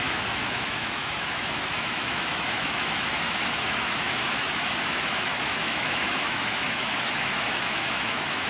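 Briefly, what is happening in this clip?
Heavy tropical rain pouring down on wet ground, a steady, dense hiss of drops with no letup.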